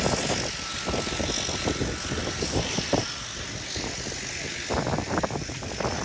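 An aircraft engine running in the distance across the airfield, mixed with crowd voices and irregular rumble.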